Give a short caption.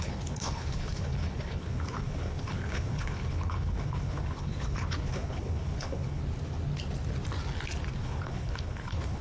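German Shepherd mix eating raw and dehydrated dog food from a glass bowl.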